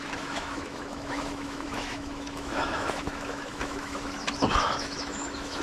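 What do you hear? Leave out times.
Handling noise of a magnet-fishing rope being hauled up over a stone bridge parapet.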